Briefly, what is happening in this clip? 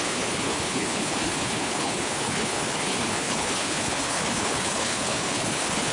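River in flood pouring over rapids and a waterfall: a loud, steady rush of churning water that does not let up.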